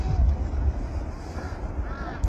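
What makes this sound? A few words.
crow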